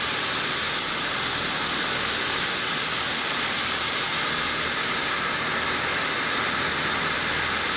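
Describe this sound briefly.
Twin-engine turbine medevac helicopter running on the ground.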